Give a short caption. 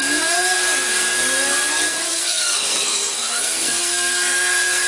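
Table saw starting up and ripping thin strips off a wooden board.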